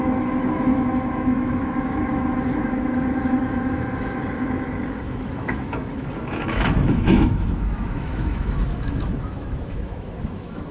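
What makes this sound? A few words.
roller coaster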